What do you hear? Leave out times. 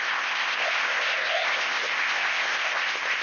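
Studio audience applauding, with laughter and a few voices calling out over the clapping.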